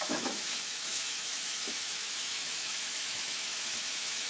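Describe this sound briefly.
Chicken pieces sizzling in a frying pan: a steady frying hiss, with a few brief knocks along the way.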